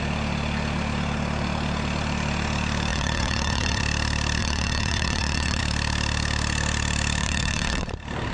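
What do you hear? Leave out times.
Four-cylinder Hercules ZXB engine of a military Hobart generator running steadily.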